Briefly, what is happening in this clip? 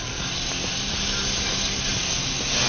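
Flap steak searing on a very hot griddle greased with lard.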